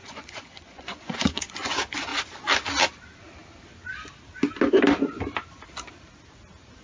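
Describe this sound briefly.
Hands unpacking a cardboard box: irregular rustling and scraping of cardboard flaps and foam packing, with light clicks and clinks as the metal pipe clamp, power adapter and motor unit are lifted out and set down.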